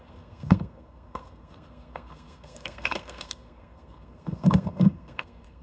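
Small clicks and knocks of makeup items and their cases being handled: a sharp knock about half a second in, a quick run of light clicks around the middle, and a louder cluster of knocks a little past five seconds.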